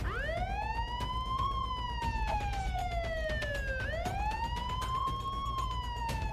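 Ambulance siren wailing in two slow cycles, each a quick rise in pitch followed by a long, gradual fall, over a steady low rumble.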